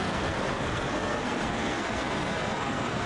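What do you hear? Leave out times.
Mountain stream rushing and churning in white-water over granite slabs, a steady roar of water; the flow is high, which the hikers put down to a floodgate opened upstream.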